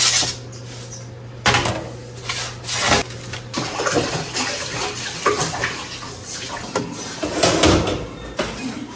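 Scattered knocks, clatter and rustling of kitchen handling over a steady low hum, with a sharp knock about one and a half seconds in and the loudest clatter about seven and a half seconds in.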